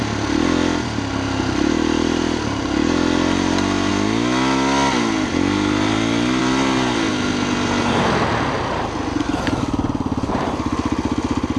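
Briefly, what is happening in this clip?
Honda XLR250 enduro motorcycle's single-cylinder four-stroke engine under way, climbing in pitch as it revs through the gears and dropping at each shift.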